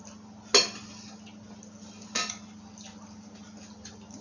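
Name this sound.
spoon and pot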